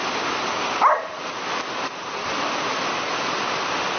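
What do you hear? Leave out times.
Border Collie barking at the rain.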